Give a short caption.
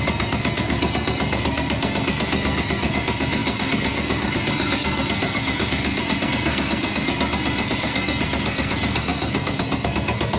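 Caterpillar HEUI injector test bench running a test: the bench's pump motor runs steadily while the HEUI injector fires in a rapid, even ticking.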